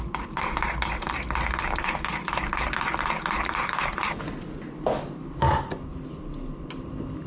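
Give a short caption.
A metal spoon stirring and beating yogurt sauce in a small stainless steel bowl: two long spells of quick clinking strokes against the bowl, with a few scattered taps between them.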